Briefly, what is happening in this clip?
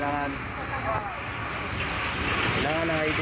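Indistinct talking over the noise of a motor vehicle running close by on the road.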